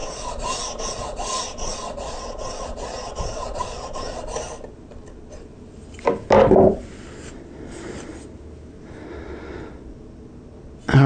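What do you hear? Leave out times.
Steel plane blade rubbed back and forth on a wet Trend diamond sharpening plate.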